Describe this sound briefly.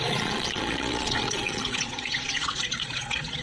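Coolant pouring in a stream into a plastic funnel on a car's cooling-system filler, a liquid trickle with many small drips and splashes, slowly growing fainter; the system is being topped up while air is bled out.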